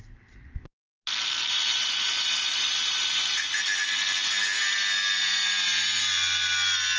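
Abrasive cut-off disc grinder running steadily and cutting into the sheet-metal case of a crystal oven oscillator. It starts just under one and a half seconds in, with a high whine and grinding hiss.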